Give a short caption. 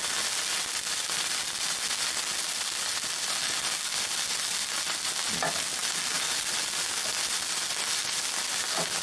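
Pancakes frying with margarine in a hot nonstick griddle pan.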